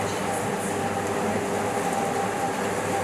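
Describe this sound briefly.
Motorised window blinds lowering, their motors giving a steady hum.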